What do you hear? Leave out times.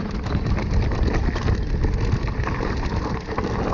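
Mountain bike rolling down a steep, loose, rocky singletrack: the tyres crunch over stones and the bike rattles, making a continuous dense clatter of small knocks.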